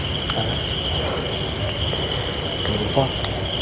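Night chorus of insects such as crickets, a steady high-pitched trilling in several pitches that runs on without a break.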